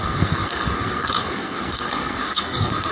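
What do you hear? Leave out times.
Dry raw long-grain rice grains clicking and rattling: a dense, irregular run of small sharp clicks that goes on without pause.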